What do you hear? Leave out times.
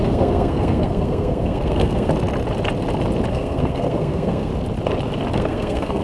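Wind rushing over the microphone with tyre noise and rattling from a mountain bike descending a dirt trail, steady, with small knocks throughout.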